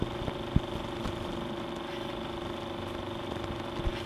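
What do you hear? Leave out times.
Old film projector running: a steady mechanical hum with hiss, broken by irregular crackling pops.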